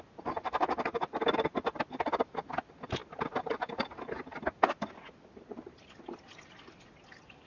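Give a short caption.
Softened rust being scraped off a wet antique iron padlock, with irregular scratching strokes and sharp clicks of tool on metal. The rust, loosened by a long electrolysis bath, comes off easily.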